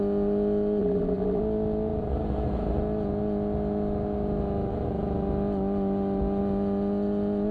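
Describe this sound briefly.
Kawasaki Ninja ZX-25R's inline-four engine through an Akrapovic exhaust, under way.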